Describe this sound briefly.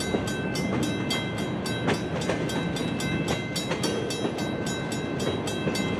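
Freight cars of a long train rolling past a level crossing with steady wheel rumble and clatter over the rails, under a level-crossing bell ringing.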